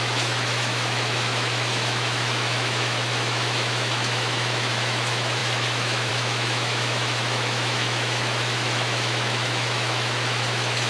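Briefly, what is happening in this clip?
Steady rain pattering on a porch roof, an even hiss of many drops with no single strikes standing out. A steady low hum runs underneath it.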